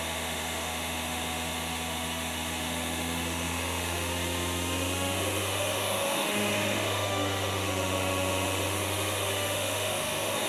Sound effects > Vehicles
bluehdi rev hold
2022 Peugeot 1.5 BlueHDI diesel engine idles and holds varying RPMs up to 4,000, then the throttle is dropped. Recorded with my phone.